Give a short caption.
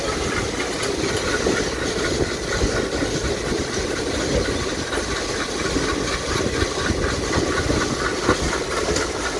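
Passenger train leaving a station, heard from an open coach doorway: the steady running noise of the coaches on the rails.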